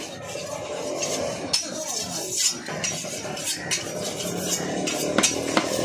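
Large knife chopping a trevally (paarai) fillet into cubes on a wooden chopping block: irregular sharp knocks as the blade cuts through the flesh and strikes the wood, the sharpest strokes near the end.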